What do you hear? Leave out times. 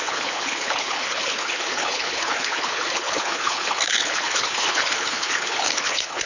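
Steady rush of a flowing stream.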